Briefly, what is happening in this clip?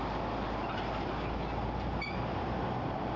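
Heavy trucks driving past on a winding highway: diesel engine note mixed with tyre and road noise, loud and steady.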